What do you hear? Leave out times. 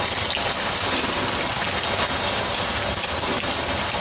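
Steps crunching and rustling through dry cereal stubble, a run of small irregular crackles.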